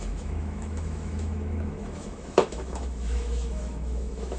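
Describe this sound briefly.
Things being picked up and set down on a wooden floor: three sharp knocks.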